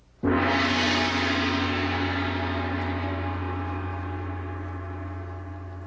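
A large gong struck once about half a second in, then ringing on and slowly dying away.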